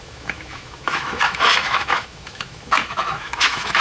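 Two stacks of tarot cards being lifted out of a boxed set's plastic insert by hand: a string of light scrapes, clicks and rustles of card on plastic, starting about half a second in.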